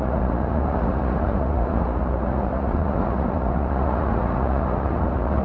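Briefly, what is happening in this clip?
Scania K124 360 coach's diesel engine running steadily at cruising speed, a deep even drone with tyre and road noise, heard from the driver's seat.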